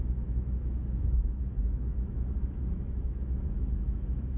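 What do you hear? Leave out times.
Steady low rumble of a car driving on a wet road, heard from inside the cabin: engine and tyre noise.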